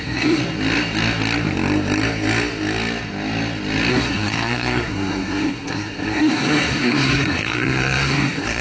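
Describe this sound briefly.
Yamaha Raptor 660 quad's single-cylinder four-stroke engine revving up and down over and over as the quad spins in loose dirt.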